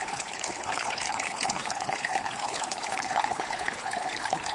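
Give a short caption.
Water trickling steadily.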